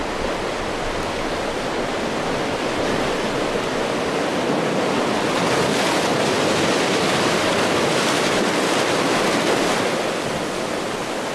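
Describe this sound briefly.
Small sea waves washing in over a shore of rounded stones.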